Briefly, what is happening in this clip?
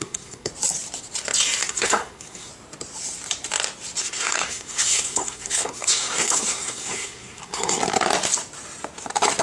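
Pages of a picture book being turned and handled.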